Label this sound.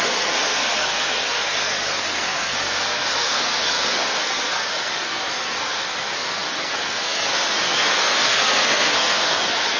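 ocean waves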